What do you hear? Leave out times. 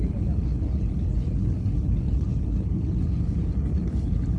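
Airliner cabin noise from a window seat during the descent to land: a steady, loud, low rumble of the jet engines and the airflow over the fuselage.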